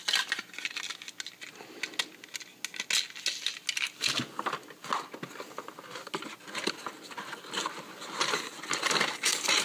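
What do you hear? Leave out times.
Clear plastic wrapping on toy train cars crinkling and rustling as it is handled and pulled at, in irregular crackles and small clicks.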